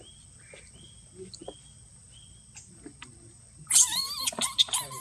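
Macaque calls: a few soft short chirps, then, about four seconds in, a burst of loud shrill squeals that rise and fall in pitch.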